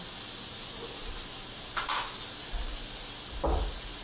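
Mushrooms sizzling faintly and steadily in a frying pan on the cooktop, broken by two brief sharp sounds about two and three and a half seconds in.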